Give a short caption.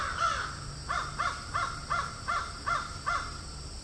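Harsh, cawing bird calls given in quick runs of many notes.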